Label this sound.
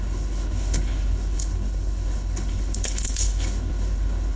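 slime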